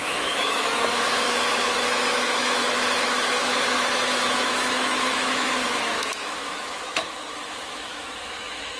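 Ridgid 300 pipe threading machine starting up and running, spinning the pipe while the cone reamer takes the inside burr off the cut end. Its whine climbs to speed at once, runs steady and louder for about six seconds, then drops to a lower level, with a single click about six and a half seconds in.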